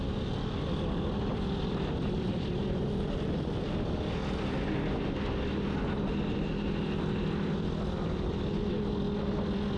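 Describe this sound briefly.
Honda CG 125's single-cylinder four-stroke engine running steadily as the motorcycle cruises, heard from the rider's seat.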